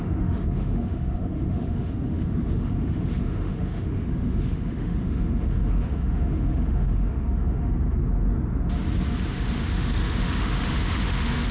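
Steady low rumble of wind on the microphone, with a faint steady hum. About eight and a half seconds in, the hiss of shallow water running down a stone-lined drainage channel comes in.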